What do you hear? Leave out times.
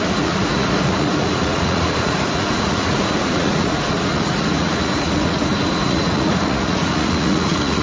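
Snack pellet production line machinery running: a steady mechanical drone with a low hum and a constant thin high whine over it.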